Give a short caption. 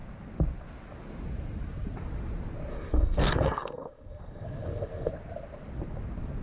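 Water sloshing and splashing around a waterproof action camera held at a river's surface.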